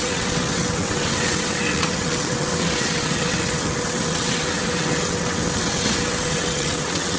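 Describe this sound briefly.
Motorcycle disc brake pad grinding machine running steadily: a continuous grinding hiss with a steady hum underneath.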